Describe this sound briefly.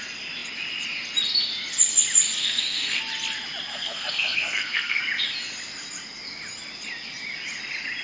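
Many birds chirping, trilling and calling in overlapping flurries over a steady high insect-like drone, a jungle ambience.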